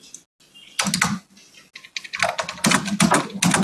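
Computer keyboard keys being typed: a few quick keystrokes about a second in, then a longer run of keystrokes from about two seconds in until near the end.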